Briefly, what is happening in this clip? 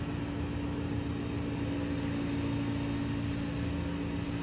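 Ship's deck crane machinery running steadily while it lowers a suspended wheel loader, a constant mechanical drone with a steady hum.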